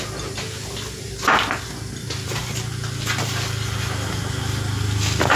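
Metal knocks and clinks of parts being handled at a partly dismantled motorcycle engine: one sharp knock about one and a half seconds in, a few fainter ones, and another sharp knock near the end, over a low steady hum.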